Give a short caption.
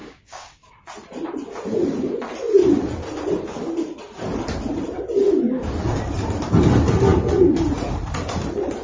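Several Andijan pigeons cooing over one another in the loft, one low coo after another.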